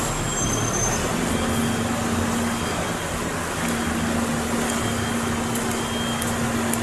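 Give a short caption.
City street traffic: motor vehicles running and passing on a busy road, over a steady low hum.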